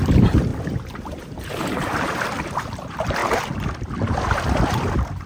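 Water sloshing and splashing in floodwater, in surges about a second apart, as of someone wading or moving through it.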